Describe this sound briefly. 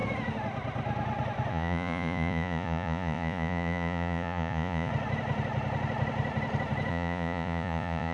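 Motorcycle engine idling steadily with an even low pulsing.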